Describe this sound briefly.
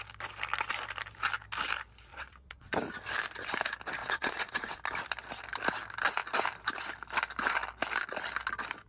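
Dry kibble and boiled ground beef being stirred in a stainless steel bowl with a plastic spatula.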